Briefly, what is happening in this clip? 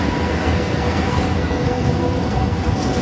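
SBB ICN (RABDe 500) tilting electric trainset running past, its electric drive giving steady whining tones over the rumble of wheels on the rails. The whine changes pitch abruptly a few times.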